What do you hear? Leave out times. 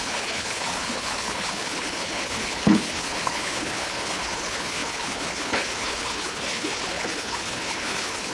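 Steady rushing of a river flowing over rocks, an even wash of water noise.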